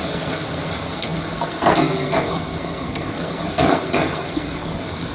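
Metal spatula scraping and clanking against a steel wok while a spice paste fries with a steady sizzle; a few sharp clanks come about two and four seconds in.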